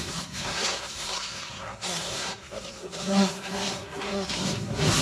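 Goosky S2 electric RC helicopter flying aerobatics: a steady buzz from its motor and spinning rotor blades that shifts up and down in pitch and swells and fades as the helicopter swoops and changes direction.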